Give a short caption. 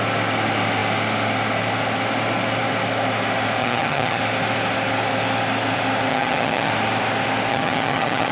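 Heavy farm machinery engine running steadily.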